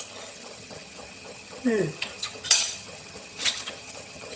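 A few sharp metallic clicks and clinks of kitchen utensils against an aluminium kadai on a gas stove, the loudest a little under two and a half seconds in and another nearly a second later.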